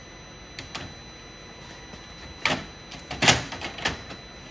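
Hand cutters working at the plastic active grille shutter linkage: a few sharp clicks and cracks of tool on plastic, the loudest about three and a half seconds in.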